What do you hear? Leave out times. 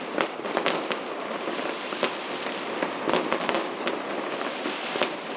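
Fireworks display: a dense, unbroken barrage of bangs over constant crackling.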